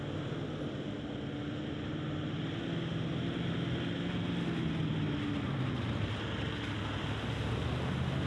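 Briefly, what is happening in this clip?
Toyota LandCruiser engine working under load while towing a camper trailer up a muddy, rutted track, its revs rising and falling again and again.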